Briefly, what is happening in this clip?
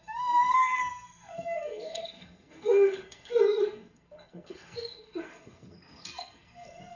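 Young puppies whining and yipping in high, gliding cries.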